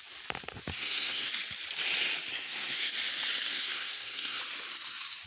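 A few sharp chopping blows of a hand-held blade into wood about half a second in, with fainter strikes later, over a steady high hiss that is the loudest part of the sound.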